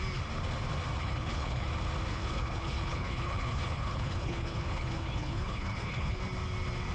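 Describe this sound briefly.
Motorcycle ridden at high speed: heavy wind rush over the microphone, with a KTM Duke 250's single-cylinder engine holding a steady high note that wavers slightly.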